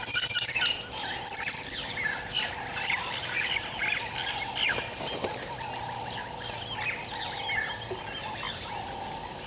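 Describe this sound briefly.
Wild birds calling and chirping over a steady, high pulsing chorus.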